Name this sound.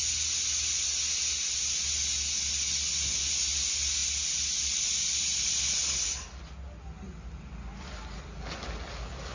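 hiss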